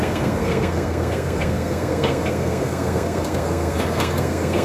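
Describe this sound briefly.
Hyundai crawler excavator's diesel engine running steadily.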